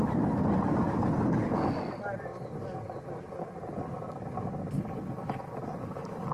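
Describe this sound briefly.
Strong wind buffeting the microphone.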